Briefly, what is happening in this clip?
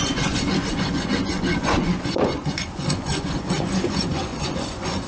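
Farrier's hoof rasp filing a horse's hoof held up on a hoof stand: repeated back-and-forth rasping strokes.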